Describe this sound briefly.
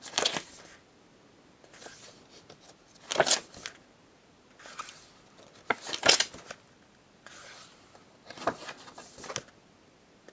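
Glossy paper pages of a photo booklet being turned by hand, one after another.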